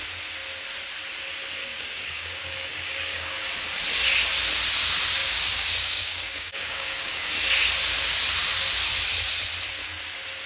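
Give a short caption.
Kato N-scale ACS-64 locomotive and Amfleet cars running at full speed on Kato Unitrack. The wheels make a steady high hiss that swells louder several times as the train passes close by, over a faint steady whine.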